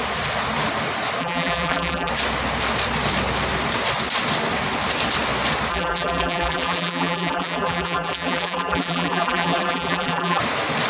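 MoFang JiaoShi MF5S 5x5 plastic speed cube being turned quickly by hand: a steady run of irregular clicks and clacks as the layers snap round.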